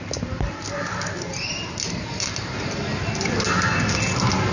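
Raw prawns being peeled by hand over a pot of water: soft wet squelches and many small clicks as the shells are pulled off.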